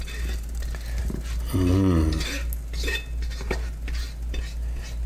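A cooking utensil scraping and clinking against a wok in short strokes as shrimp and vegetables are pushed out of it into a ceramic baking dish. A short hummed vocal sound about one and a half seconds in.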